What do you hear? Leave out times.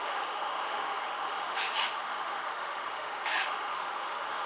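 Hand-held gas soldering torch burning with a steady rushing hiss as its flame heats a copper seam for soldering.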